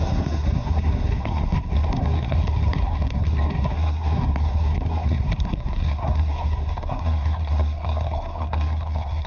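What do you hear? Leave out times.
LS6b glider rolling out over grass after landing.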